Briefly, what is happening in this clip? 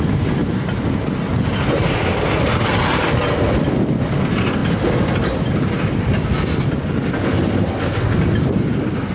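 Freight train of tank cars rolling past at close range.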